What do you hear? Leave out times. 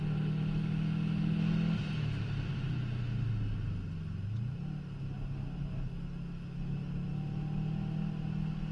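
Subaru Impreza's flat-four engine under hard load, heard from inside the cabin.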